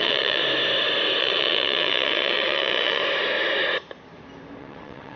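A loud, steady hiss that starts abruptly just after the start and cuts off suddenly about four seconds later.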